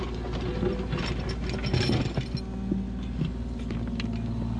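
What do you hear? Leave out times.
Kubota U35-4 mini excavator's diesel engine running steadily while it digs in rock.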